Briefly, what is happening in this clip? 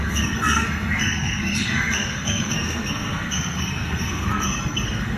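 Garden ambience: birds calling.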